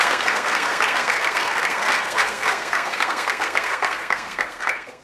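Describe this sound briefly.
An audience applauding in a room.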